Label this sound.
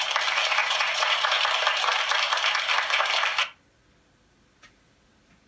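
applause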